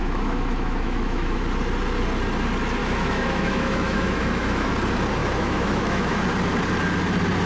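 Dynapac CC522 tandem asphalt roller's diesel engine running steadily as the roller compacts fresh asphalt, a constant low engine hum.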